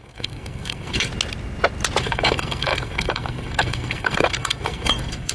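Irregular sharp clicks and metallic taps of pliers working the line-retaining wedge into a winch drum, the loudest tap a little past four and a half seconds in.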